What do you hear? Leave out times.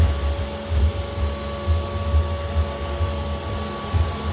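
Neato D7 robot vacuum running: a steady motor hum with a thin whine.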